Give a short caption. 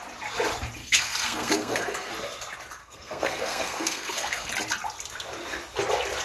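Footsteps splashing and sloshing through shallow water on a tunnel floor, in irregular surges as someone wades along.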